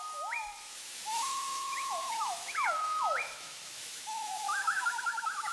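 Several high whistles overlapping, holding notes and sliding steeply up and down in pitch, with a quick warbling run about four and a half seconds in, over a soft hissing rustle.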